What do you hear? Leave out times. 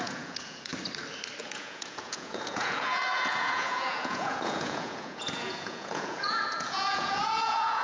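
A basketball dribbled, bouncing on a hardwood gym floor.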